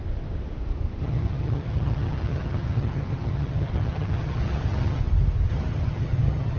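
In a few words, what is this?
ocean surf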